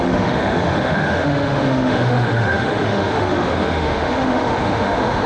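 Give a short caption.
A 2002 Neoplan AN-460 articulated bus under way, its Detroit Diesel Series 60 inline-six diesel and Allison B500R automatic transmission running loudly and steadily.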